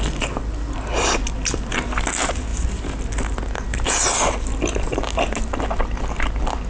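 Close-miked biting and chewing of a glazed deboned chicken wing: scattered short bites and mouth clicks, with one louder, longer bite about four seconds in.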